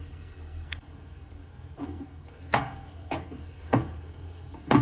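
Crumbled boiled potatoes frying in desi ghee in a non-stick kadhai, with a soft, steady sizzle. From about two seconds in, a spatula scrapes and presses them against the pan in sharp strokes about every two-thirds of a second.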